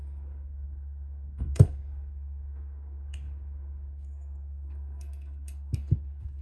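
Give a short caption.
Sparse small clicks and taps of the Align TB70's metal tail gearbox parts being handled and fitted together by hand, over a steady low hum.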